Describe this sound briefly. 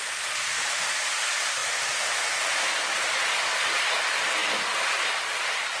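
Model trains running on a layout.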